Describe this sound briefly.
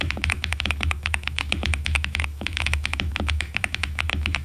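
Typing on a stock YUNZII B75 gasket-mount mechanical keyboard with LEOBOG Graywood V3 linear switches, a polycarbonate plate and double-shot ABS keycaps: dense key clacks, thocky in tone.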